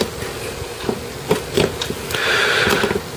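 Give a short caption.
Scattered light metal clicks and taps as a steel punch and trigger pin are worked into the frame of a Martian Commercial 6.35mm pistol, the trigger being held forward against its spring so the pin can drop into its hole.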